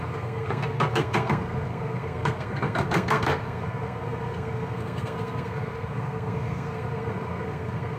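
Rattling and clanking of a rabbit cage being handled, in two bursts about a second and about two and a half seconds in, over a steady mechanical hum in the background.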